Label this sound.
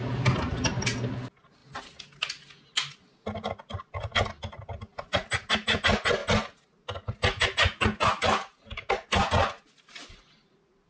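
cordless drill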